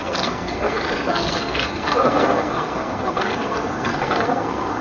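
A large mixed flock of ducks and swans calling over one another on a river, with many short overlapping calls. A thin whistled note runs for about a second, starting about half a second in.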